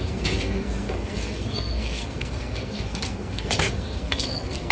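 Scattered clicks and light knocks as potted plants are handled and shifted, with three short high chirps of a small bird, over a low steady background rumble.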